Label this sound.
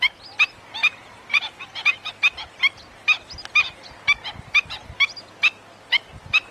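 flamingo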